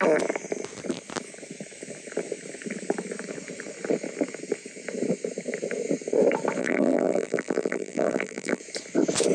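A person's stomach gurgling and rumbling: irregular wet bubbling gurgles and crackles that swell louder for a couple of seconds about halfway through and again near the end.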